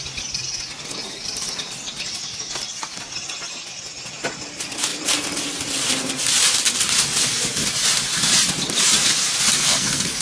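Dry leaves and brush rustling and crackling as cut vegetation is handled, with scattered sharp snaps. The rustling grows denser and louder about halfway through.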